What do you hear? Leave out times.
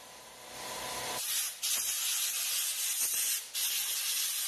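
Compressed-air blow gun hissing in bursts as it blows off a freshly vapour-blasted motorcycle carburetor.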